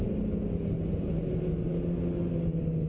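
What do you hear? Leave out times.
Snowmobile engine running at trail speed under a steady rush of wind and track noise.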